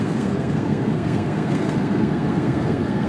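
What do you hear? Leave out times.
Jet airliner's takeoff roll heard from inside the cabin: a loud, steady roar of the engines at takeoff thrust together with the rumble of the wheels on the runway.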